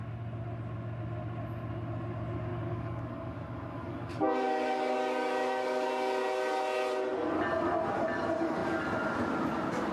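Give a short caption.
Canadian Pacific diesel freight locomotive approaching, its engine a steady low hum that grows louder.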